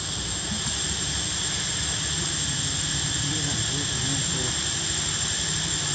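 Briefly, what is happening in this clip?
Steady chorus of forest insects, crickets or cicadas.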